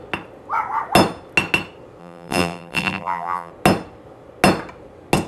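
Hand hammer striking red-hot round mild steel held over the edge of a Nimba Titan anvil, making a set down. Sharp, ringing metallic blows come roughly once a second, with lighter rebound taps on the anvil between them.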